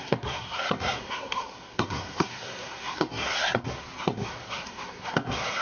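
A heavy butcher's cleaver chopping goat meat and bone on a wooden chopping block, about two sharp chops a second, with short animal calls in the background a few times.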